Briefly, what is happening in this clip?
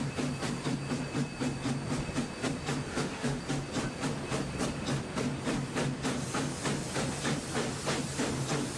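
Exhaust of K-28 class 2-8-2 steam locomotive no. 473, heard from the cab: a steady, even run of exhaust beats with a constant hiss of steam as the engine works along the line.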